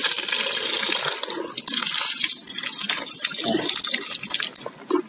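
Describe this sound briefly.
Water splashing and sloshing in a plastic bucket of live freshwater crayfish as a hand stirs and handles them, with small clicks and drips.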